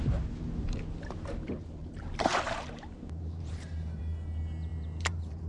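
Water sloshing and splashing against the boat, with a short hissing splash about two and a half seconds in. About three seconds in, an electric trolling motor starts up with a steady low hum, and a single sharp click follows near the end.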